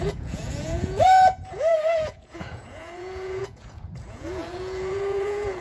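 TFL Pursuit electric RC boat's motor whining in a series of short throttle bursts. The first, about one and a half seconds in, is the loudest and highest, and a brief second one follows. Then come two longer whines whose pitch rises, holds and falls away.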